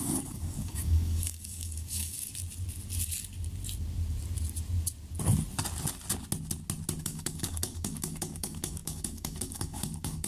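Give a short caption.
Paper and tissue rustling, with light clicks and scraping, as hands press tissue paper over the black stars in paper firework-shell hemispheres and work them with a knife blade.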